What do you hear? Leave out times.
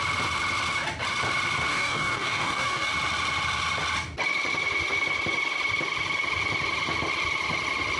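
Electric tufting gun running, punching yarn into tufting cloth with a steady high-pitched whine. It runs in long stretches and stops briefly several times.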